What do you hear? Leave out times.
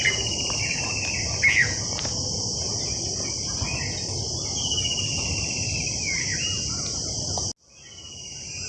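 Outdoor nature ambience: a steady high-pitched insect chorus like crickets.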